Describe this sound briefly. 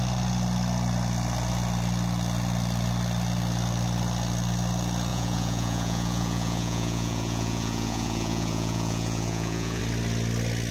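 Sonalika DI-35 tractor's diesel engine running steadily under heavy load, dragging a disc harrow through ploughed soil.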